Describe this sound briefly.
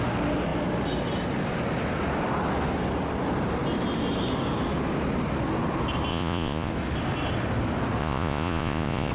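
Steady distant roar of an Airbus A330-243's Rolls-Royce Trent 700 jet engines as it lands and rolls out, mixed with road traffic noise and a few short vehicle horn toots.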